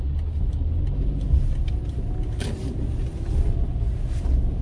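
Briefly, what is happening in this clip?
A car driving, heard from inside the cabin: a steady low rumble of road and engine noise, with scattered light clicks and ticks.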